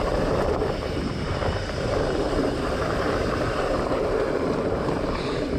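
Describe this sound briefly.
Wind rushing on an action camera's microphone, mixed with the fat tyres of a Trek Farley 9.6 fatbike rolling over a dirt and gravel trail at speed.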